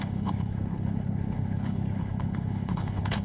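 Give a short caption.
Batteries being pushed and fitted into the plastic battery compartment of an Aiwa RX308 cassette player.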